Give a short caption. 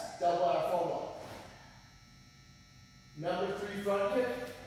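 Speech only: a man's voice speaking in short phrases with pauses between them.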